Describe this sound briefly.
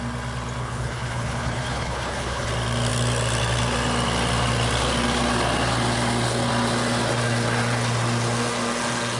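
Kubota L2501 tractor's three-cylinder diesel engine running steadily under load while driving a rear finishing mower.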